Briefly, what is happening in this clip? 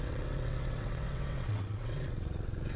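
Quad (ATV) engine running under way over rough ground.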